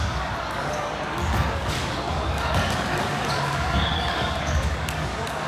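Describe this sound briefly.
Indoor volleyball gym: volleyballs being bounced and struck on a hard court, with players' voices in the background, echoing in a large hall.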